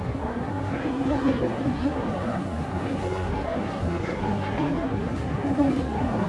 Mariscal Sucre, Saquisilí, Equador - Mercado Indígena de Saquisili - Indigenous Market of Saquisili
Caminhada pelo Mercado Indígena de Saquisili, Equador.
Hike through the Indigenous Market of Saquisili, Ecuador.
Gravador Tascam DR-05.
Tascam recorder DR-05.
Saquisilí, Ecuador, 11 April, ~09:00